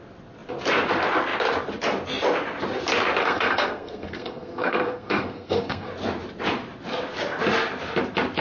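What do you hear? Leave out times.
Table football being played: the ball clacking against the plastic players and knocking around the table.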